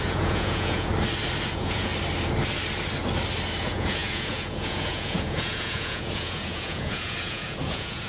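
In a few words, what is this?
steam locomotive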